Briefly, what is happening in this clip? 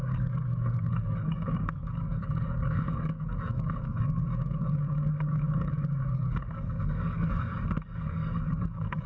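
Onboard sound of a small home-built electric Power Racing Series car driving on asphalt. The motor and drivetrain give a steady whine whose pitch dips and rises a few times with the car's speed through the corners, over road and wind noise.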